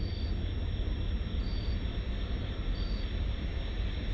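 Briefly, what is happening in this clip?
Crickets trilling steadily.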